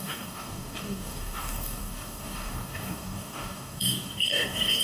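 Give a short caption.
Metal fork scraping and clinking on a ceramic plate while gathering spaghetti.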